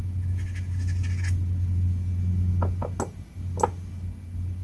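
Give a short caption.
Watercolour brush scrubbing paint onto rough watercolour paper in scratchy strokes that come in patches, over a steady low hum.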